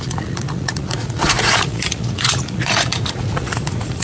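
A shrink-wrapped hockey card box being cut open and handled: short crackles and scrapes of plastic wrap and cardboard, with a sharp click about one and a half seconds in.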